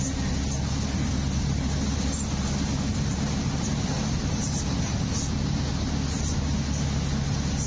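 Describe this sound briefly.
Steady road noise inside a moving car in heavy rain: tyres hissing on the wet road under a low engine drone, with rain striking the car.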